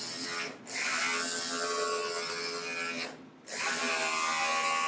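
Cordless electric scissors running in three bursts, a steady motor buzz broken by short pauses about a second in and past the middle, as the blade cuts through masking tape and plastic sheeting.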